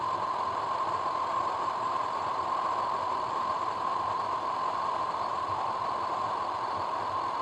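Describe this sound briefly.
A car driving: a steady hum of road and engine noise.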